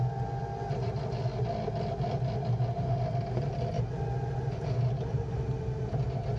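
Electric Aixam Mega Truck's automatic gearbox and drivetrain coasting in freewheel, heard inside the cab: a steady low hum with a whine over it and a clattering, grinding noise through the middle. The owner calls it scary and suspects a gearbox fault, though he allows it might be normal when coasting.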